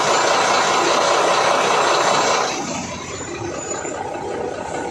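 Rushing road and engine noise inside a moving truck cab, louder for the first two and a half seconds and then easing to a quieter steady hum. A single sharp click comes just at the start.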